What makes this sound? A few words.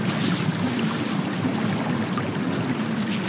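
wind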